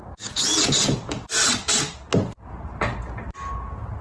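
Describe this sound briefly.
Workshop handling noises in short separate bursts: spirit levels, wooden blocks and clamps being set in place, scraping and knocking against one another, as a clamp screw is turned tight.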